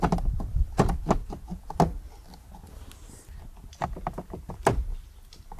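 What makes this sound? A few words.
cup holder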